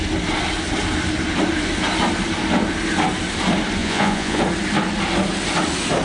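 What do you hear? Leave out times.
Cuban sugar-mill steam locomotive working along the track: steam hissing.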